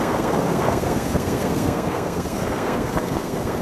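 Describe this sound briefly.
Wind buffeting the microphone over the steady rush of spray and bow wave tearing along the hull of a water-jet fast supply vessel running at speed.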